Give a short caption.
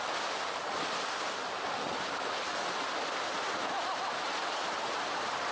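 Steady rush and splash of seawater along the hull of a small boat under way.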